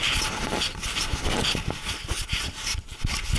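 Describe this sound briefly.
Handling noise on a Soocoo S60 action camera.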